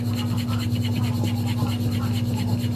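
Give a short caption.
Wooden rolling pin rolling out stuffed paratha dough on a silicone mat: a steady run of quick, soft rubbing strokes, over a constant low hum.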